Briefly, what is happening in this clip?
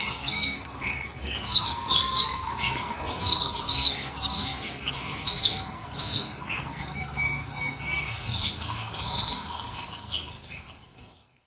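Birds chirping: many short, high chirps and quick falling calls, with a faint steady high tone behind them.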